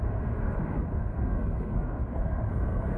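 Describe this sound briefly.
Steady road and wind noise of a car driving at speed, a dense rumble heaviest in the low end.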